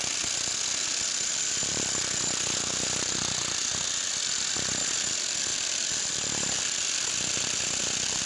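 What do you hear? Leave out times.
Several corded electric demolition hammers breaking concrete at once, a continuous dense hammering.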